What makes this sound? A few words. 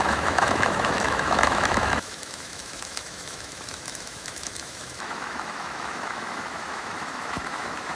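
bird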